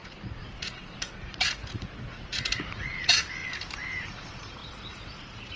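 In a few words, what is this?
footsteps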